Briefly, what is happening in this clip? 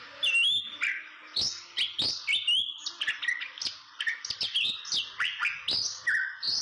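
Bali myna (Bali starling) singing vigorously: a rapid, unbroken stream of quick whistles and chirps, sliding up and down, mixed with sharp clicks.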